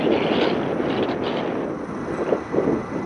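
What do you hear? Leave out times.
Wind buffeting the microphone and road noise from a scooter riding at about 50 to 60 km/h, in irregular gusts, with a faint steady high whine.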